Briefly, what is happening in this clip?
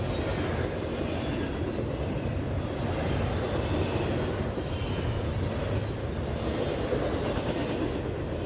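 CSX intermodal freight train's double-stack container cars and trailer flatcars rolling past: a steady, loud rumble with the rhythmic clatter of wheels on the rails.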